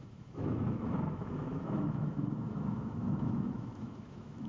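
A thunderclap breaks about half a second in and rumbles on, heard from inside a Land Rover Defender, with rain on the vehicle.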